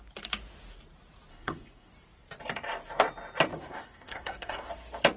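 Irregular metal clicks and clinks from a Myford lathe's three-jaw chuck as a pin is set and tightened in its jaws. The clicks are scattered at first, come thicker in the middle, and end with two sharp ones.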